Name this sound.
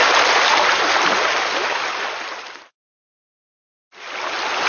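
water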